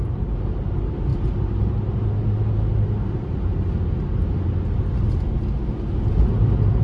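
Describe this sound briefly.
A car driving at highway speed.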